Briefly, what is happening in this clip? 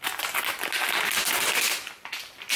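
Plastic pouch crinkling and crackling in irregular bursts as it is pulled open by hand, with a couple of brief pauses.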